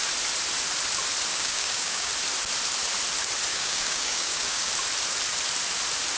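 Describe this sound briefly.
Steady rain, an even hiss with no thunder or single drops standing out.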